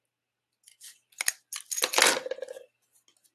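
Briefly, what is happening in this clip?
A few small snips of craft scissors through metallic foil paper.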